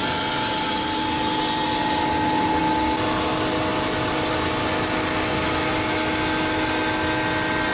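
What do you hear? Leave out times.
CNC router spindle running with a steady whine of several tones.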